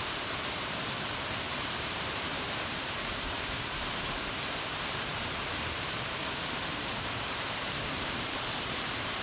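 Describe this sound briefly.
Steady rush of water from a thin waterfall plunging into a pool in a rock gorge.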